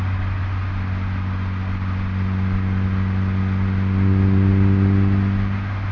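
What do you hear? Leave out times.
Nissan Primera P10 1.6's four-cylinder engine pulling at steady revs while driving, its hum holding one pitch. It gets louder in steps as more throttle is given.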